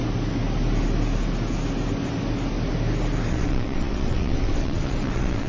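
Anyang horizontal radial-axial CNC ring rolling machine running steadily as it rolls a red-hot steel ring: a continuous machine drone with a low hum under an even hiss.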